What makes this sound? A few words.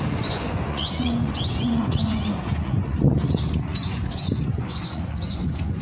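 birds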